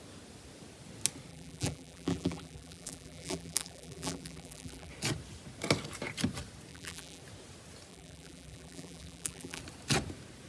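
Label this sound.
slime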